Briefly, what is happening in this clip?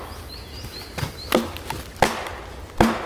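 Hatchet chopping into a fresh log, hewing out its inside.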